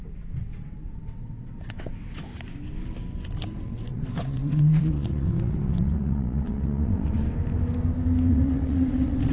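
Bombardier Flexity Outlook tram's electric traction drive whining, its tones climbing steadily in pitch as the tram gathers speed, with scattered clicks and knocks.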